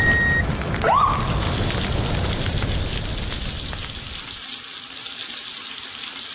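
A short high beep, then a quick rising chirp about a second in, followed by the steady hiss of water spraying from a toy fire truck's nozzle. A low rumble under the hiss stops about two-thirds of the way through.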